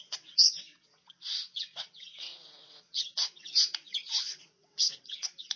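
Budgerigar warbling: a rapid, busy string of short chirps, clicks and squeaks, with a sharp, loud chirp just over half a second in and a longer raspy note about two and a half seconds in.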